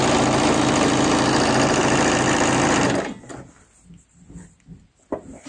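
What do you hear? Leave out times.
Singer Quantum computerized sewing machine stitching a side seam.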